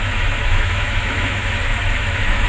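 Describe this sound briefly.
Beef strips, bell peppers and onions stir-frying in oil in a stainless steel pot: a steady sizzling hiss over a low, even rumble.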